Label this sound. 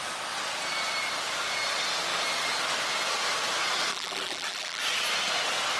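traffic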